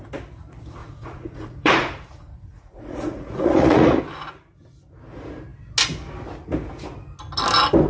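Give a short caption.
Irregular metal clinks and knocks of a spanner and loose cutter parts as the cutter is unbolted from the spindle of a homemade woodworking machine, with the machine switched off.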